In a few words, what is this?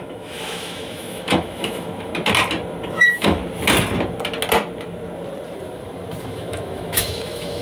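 train car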